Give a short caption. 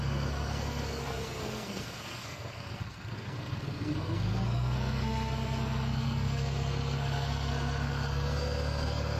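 Heavy earthmoving machine's diesel engine working under load.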